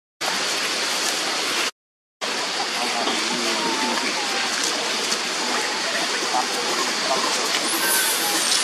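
Steady hiss of outdoor background noise with faint, distant voices in it. The sound drops out completely twice, for about half a second each, early in the stretch.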